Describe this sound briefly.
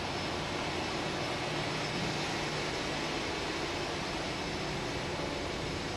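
Steady roar of a ship's engine-room machinery running, with a low hum under it.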